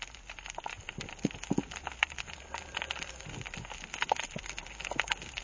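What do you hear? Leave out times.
Underwater reef sound: a steady crackle of scattered sharp clicks.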